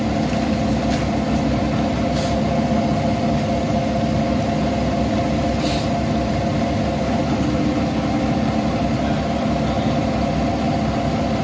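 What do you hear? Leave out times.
2010 Nova Bus LFS articulated city bus running with a steady engine drone and a few light clicks and rattles.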